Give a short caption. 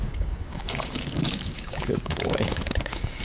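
Water lapping against a small fishing boat's hull.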